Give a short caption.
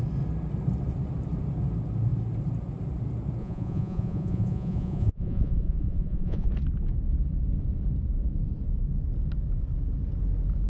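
Steady low rumble of a car driving on the road, mostly engine and tyre noise.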